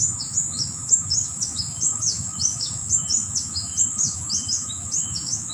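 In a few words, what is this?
bird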